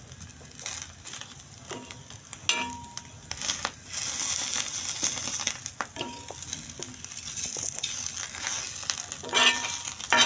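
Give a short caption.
Egg frying in oil on a flat iron griddle, sizzling steadily, with a steel spoon scraping and tapping on the griddle as it presses and turns the egg.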